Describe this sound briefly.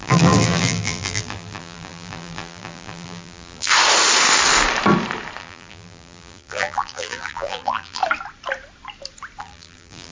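A run of metal clicks and clinks from the knife on the oven's wire rack and the oven controls.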